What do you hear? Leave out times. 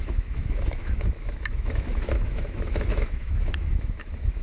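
Pivot Switchblade enduro mountain bike ridden fast down a dirt singletrack: tyre rumble over the ground with frequent clicks and rattles from the bike, under heavy wind buffeting on the camera's microphone.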